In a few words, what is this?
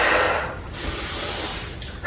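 breathing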